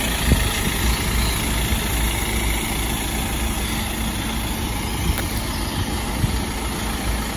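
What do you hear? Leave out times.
Ford Transit minibus's diesel engine idling, a steady low rumble.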